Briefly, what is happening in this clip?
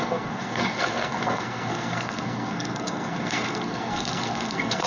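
Hands working plants and loose potting soil into a plastic pot: soft crumbling and rustling of soil and leaves with scattered sharp taps and knocks against the plastic.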